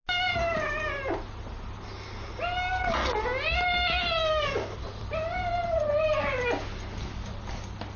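Korat cat meowing: three long drawn-out meows, each falling in pitch at the end. A sharp knock comes about two and a half seconds in, during the second meow.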